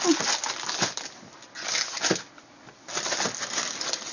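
Clear cellophane wrapping crinkling as it is handled, in three stretches with short pauses between.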